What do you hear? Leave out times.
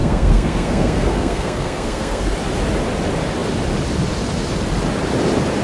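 Thunderstorm.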